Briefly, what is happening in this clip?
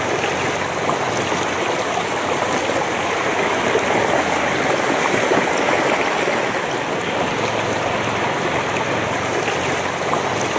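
Shallow, fast-flowing river running over a stony bed: a steady rush of water with gentle swells in level.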